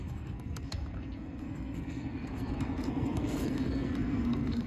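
Low rumble of a vehicle crossing the concrete road bridge overhead, growing louder toward the end.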